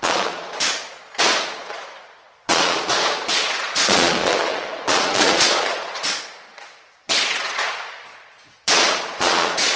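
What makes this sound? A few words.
rifle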